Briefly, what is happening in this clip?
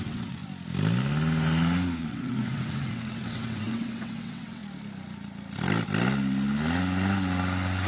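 Tube-chassis rock crawler's engine revving up and down over and over as it climbs over boulders and tree roots under load.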